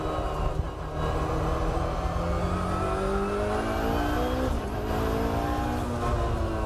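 Race car engine heard from inside the cabin under hard acceleration, its pitch rising through second gear. There is a quick upshift to third about four and a half seconds in, and the engine then climbs toward 7000 rpm.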